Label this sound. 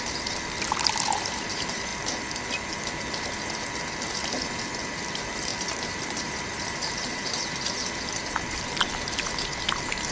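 horse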